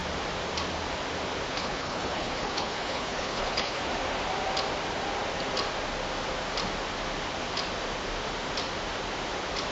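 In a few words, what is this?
clock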